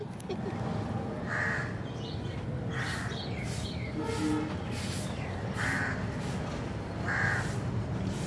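Crows cawing: about four harsh calls spread out over several seconds, over steady background noise.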